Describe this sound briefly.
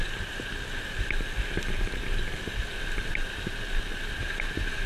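A mountain bike being ridden, picked up by a camera on its handlebars. There is a steady rumble of tyres and wind, with irregular rattles and knocks from the bike and mount jolting over bumps.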